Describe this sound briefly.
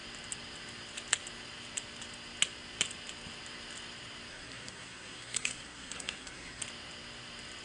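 Wood fire in a firepit crackling, with irregular sharp pops and snaps that throw sparks, a few of them much louder than the rest.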